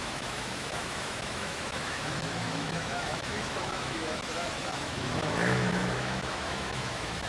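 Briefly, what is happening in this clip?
Busy street-square ambience.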